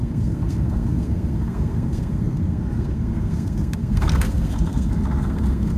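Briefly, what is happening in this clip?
Cabin noise of an Airbus A330-300 landing: a steady low rumble of engines and airflow.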